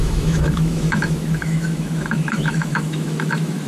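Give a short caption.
Irregular light clicks and taps from handling a circular saw and its blade, over a faint steady hum.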